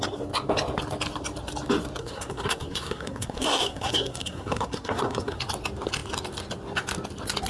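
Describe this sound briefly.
Boiled crab shells cracking and being picked apart by hand, mixed with chewing and crunching, in irregular bursts with several louder cracks.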